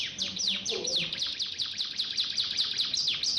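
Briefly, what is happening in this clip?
Domestic canary singing a long rolling trill: fast, high repeated notes.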